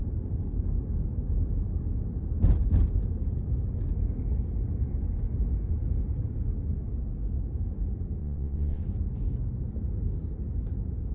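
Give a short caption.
Road noise inside a moving car's cabin: a steady low rumble of tyres and engine.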